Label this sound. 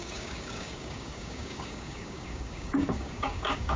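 rooster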